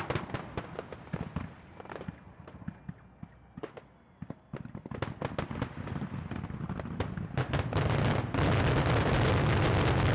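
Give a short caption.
Fireworks finale: aerial shells bursting in rapid, overlapping bangs and crackles.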